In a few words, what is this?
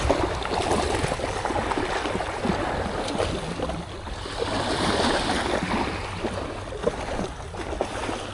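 surf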